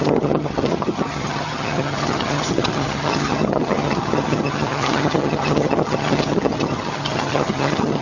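Off-road 4x4 driving slowly along a snowy, rutted forest track, heard from inside the cabin: the engine running steadily under many short knocks and rattles from the body and suspension over the ruts.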